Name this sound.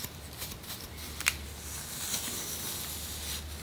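scratching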